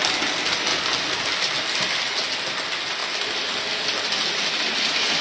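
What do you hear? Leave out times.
Model BR Britannia Class steam locomotive and its coaches running along the layout track: a steady rolling rattle with light clicks from the wheels.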